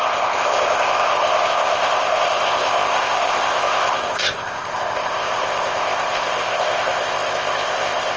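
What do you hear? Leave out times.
Vintage Kenmore 158.1030 sewing machine, freshly oiled.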